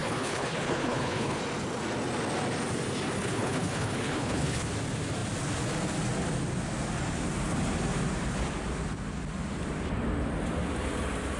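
Boeing 737-800 jet airliner climbing away overhead at takeoff power: a loud, steady jet roar with a faint high whine that dips, rises and falls again in pitch.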